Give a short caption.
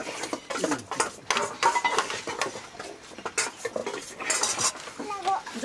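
Spoons scraping and clinking against stainless steel plates while people eat, with many short clicks and a few clinks that ring briefly.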